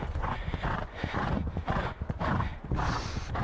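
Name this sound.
horse hooves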